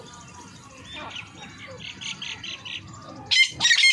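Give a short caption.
Francolin (teetar) calling. A softer run of short notes comes first.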